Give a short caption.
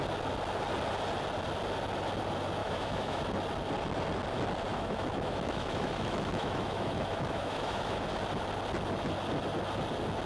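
Motorcycle cruising at a steady speed: a steady engine drone under heavy wind rush on the bike-mounted microphone.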